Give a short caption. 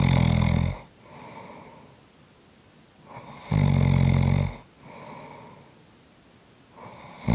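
A person snoring in a steady rhythm.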